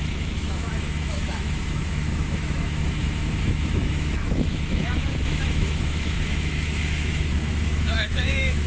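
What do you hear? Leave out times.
A boat's engine running steadily with a low drone, under the hiss of fire hoses spraying water onto a burning tugboat.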